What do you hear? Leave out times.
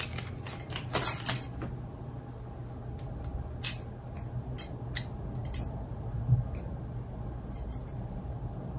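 Light clicks, taps and rustles of a guitar pickup and its plastic cover being handled and fitted.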